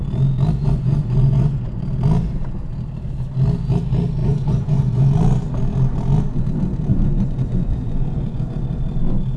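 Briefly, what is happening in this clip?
BMW E39 530d's straight-six diesel engine running as the car is driven slowly.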